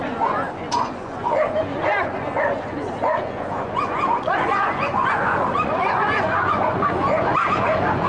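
A collie barking over and over in short barks while running an agility course, over background voices.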